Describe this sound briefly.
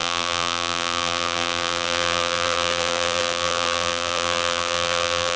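Sawmill line running with its pneumatic sawdust conveyor blower: a steady rush of air over a hum of several machine tones.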